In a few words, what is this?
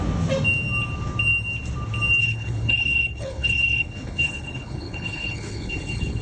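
garbage truck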